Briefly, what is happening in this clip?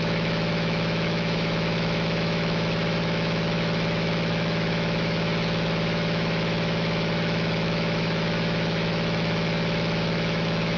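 2009 Cummins ISB6.7 inline-six turbodiesel engine running steadily at a constant speed, with no revving or change.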